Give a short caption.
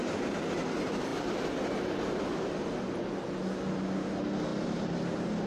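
A passing elevated commuter train.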